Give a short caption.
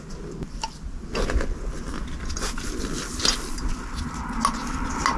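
Handling noise from a Honda Beat cylinder head being lifted and tilted on a bench: rustling and light knocks.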